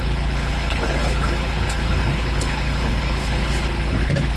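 Steady low mechanical hum inside the enclosed cabin of a Sno Bear ice-fishing vehicle, with a short voice sound near the end.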